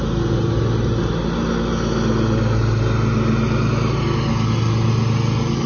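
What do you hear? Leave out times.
Scag Tiger Cat II zero-turn mower running steadily while mowing grass.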